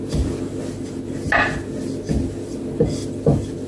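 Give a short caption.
A few light knocks and scrapes of a rolling pin and a knife against a steel plate as thin rolled methi thepla dough is lifted and trimmed.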